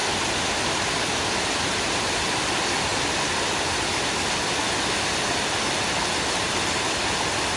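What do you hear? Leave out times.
Small rainforest creek cascading over boulders: a steady, even rush of water.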